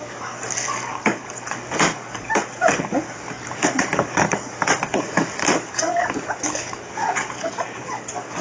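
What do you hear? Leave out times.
Newfoundland puppies eating kibble from stainless steel pans.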